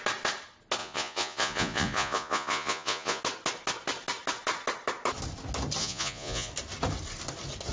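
A hammer tapping quickly and evenly on the rusted steel shell of a WWII German M40 helmet, about five light blows a second, knocking loose rust scale, with a brief pause about half a second in. From about five seconds in the tapping gives way to a metal tool scraping and scratching at the rust inside the helmet.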